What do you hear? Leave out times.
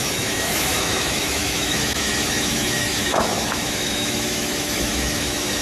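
Steady hum and hiss of an industrial optimizing cross-cut saw line running.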